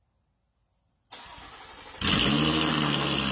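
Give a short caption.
Audi A7 3.0T's supercharged V6 started through an ARMYTRIX cat-back valved exhaust.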